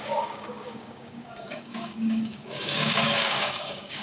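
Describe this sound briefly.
A metal spatula stirring and scraping fried rice in a metal kadai.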